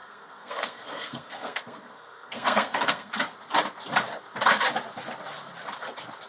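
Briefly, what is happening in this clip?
Hands rummaging through paper and small objects, with rustling and crinkling and light knocks coming in irregular bursts.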